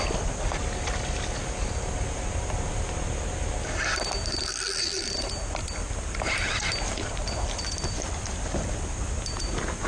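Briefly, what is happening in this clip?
Spinning reel being cranked in short spurts as a lure is retrieved, a light clicking rattle with a thin gear whine, separated by quieter pauses.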